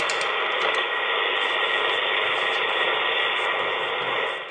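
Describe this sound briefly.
Loudspeaker of an AEG Telefunken E800/2 shortwave receiver hissing with band noise and a steady whistle.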